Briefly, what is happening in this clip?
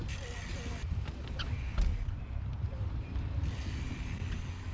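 Mountain bike rolling on skatepark concrete under a steady low rumble of wind on the microphone, with two sharp knocks from the bike hitting the obstacle.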